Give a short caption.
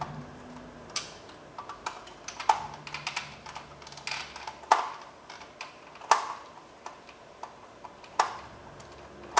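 Irregular sharp clicks and taps of a Phillips screwdriver against a plastic power window switch panel as the switch's three screws are backed out.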